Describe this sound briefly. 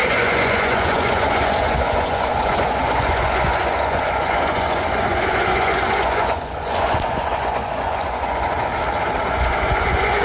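Electric drive motor and gearbox of a radio-controlled scale crawler whining steadily as it pulls a loaded trailer.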